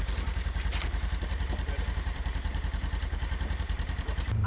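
A vehicle engine idling steadily, with an even low pulsing hum that gets louder near the end.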